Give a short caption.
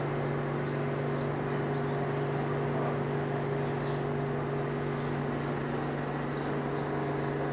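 Diesel locomotive engine idling steadily with a low, even hum, heard close to its open engine compartment.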